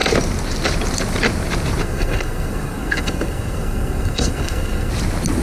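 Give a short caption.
Ice axe picks and crampon points striking into waterfall ice.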